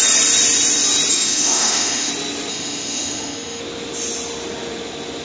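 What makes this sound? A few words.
machine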